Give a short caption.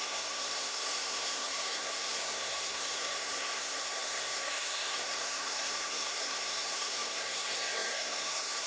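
Handheld hair dryer running steadily.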